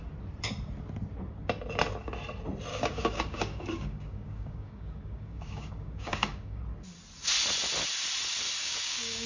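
Metal clinks and clicks as the aluminium lid of a pressure cooker is fitted and locked onto the pot. About seven seconds in comes a loud hiss of steam forced out past the cooker's whistle weight, the sign that it has come up to pressure; the hiss fades slowly toward the end.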